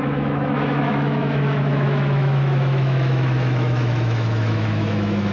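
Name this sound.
propeller aircraft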